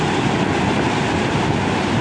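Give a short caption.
Muddy floodwater rushing over rock ledges in broad rapids: a steady, dense rushing of churning water.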